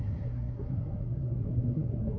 neoscenes: on a red couch
Tempe, AZ, USA, 20 January